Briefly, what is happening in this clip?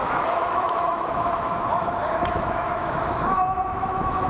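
Ice hockey play heard from up close on the ice: a steady scraping noise of skate blades on ice, broken by scattered sharp clacks of sticks and puck, with players' voices in the background.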